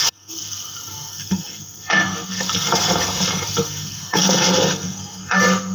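A wooden spoon stirring chicken in simmering masala gravy in a metal karahi, scraping and knocking against the pan, with a light sizzle underneath. The sharp strokes come several times, about a second or two apart.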